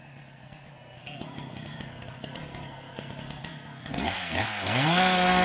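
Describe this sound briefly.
Husqvarna 181 SE two-stroke chainsaw bucking a pine log.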